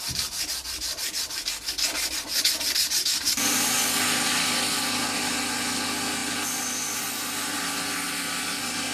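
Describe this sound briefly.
A strip of abrasive cloth is pulled back and forth across a knife handle in rapid, even strokes.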